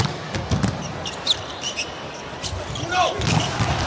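Volleyball bounced on the hard court floor, a series of sharp knocks at uneven intervals, as a player gets ready to serve in a large hall.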